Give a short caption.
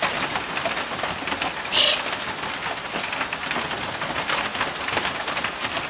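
Steady rain falling, with a dense patter of drops.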